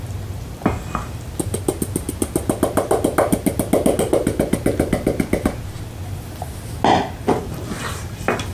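Flour being shaken from a metal bowl into cake batter: rapid, even tapping, about nine taps a second, lasting about four seconds. A single loud knock follows about seven seconds in.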